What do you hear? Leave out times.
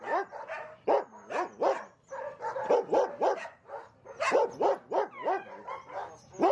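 Dogs barking: short barks in quick runs with brief pauses between them.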